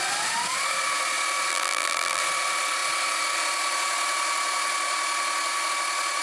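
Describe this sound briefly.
Sur-Ron electric dirt bike's motor and chain primary drive spun up with the rear wheel free on a stand.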